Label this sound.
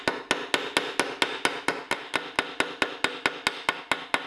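metal filing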